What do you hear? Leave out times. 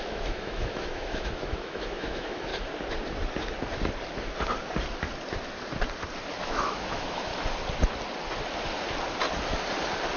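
Fast-flowing river rushing over rocks, a steady wash of water noise.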